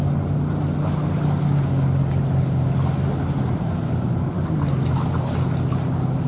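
Low, steady drone of ship engines carried across the harbour water, a hum that dips slightly in pitch about four seconds in.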